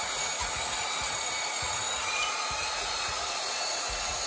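Corded portable band saw running and cutting into a Stihl MS250 chainsaw's body, a steady motor whine with the hiss and rasp of the blade through the metal.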